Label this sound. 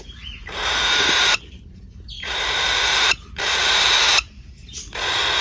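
cockatiel chick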